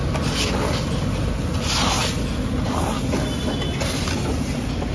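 Metal spatula scraping and turning chole masala that is sizzling on a large flat griddle (tawa), with a few scraping strokes about half a second, two seconds and three seconds in, over a steady low rumble.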